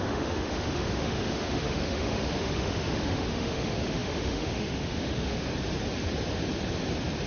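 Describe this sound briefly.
Steady rushing noise of the Niagara River's rapids and falls, a constant wash of water sound with no breaks or bangs.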